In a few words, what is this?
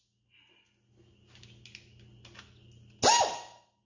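ratchet wrench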